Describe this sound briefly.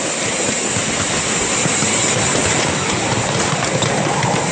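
A 7¼-inch gauge Fairlie-type miniature steam locomotive running along its track, with the steady clatter of wheels on rail heard from the footplate.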